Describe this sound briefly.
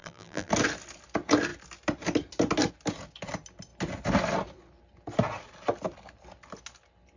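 Chunks of freezer frost being crunched and chewed, in bursts of quick, sharp crunches separated by quieter pauses.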